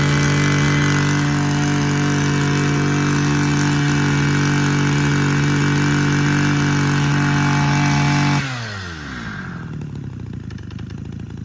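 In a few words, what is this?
brush cutter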